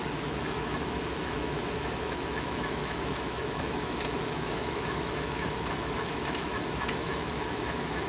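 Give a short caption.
Steady background hum with a few faint, sharp handling clicks and taps while the VCR's video heads are cleaned.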